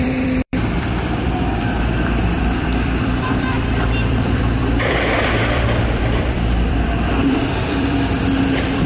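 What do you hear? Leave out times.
Kobelco hydraulic crawler excavator's diesel engine running steadily under load as it digs.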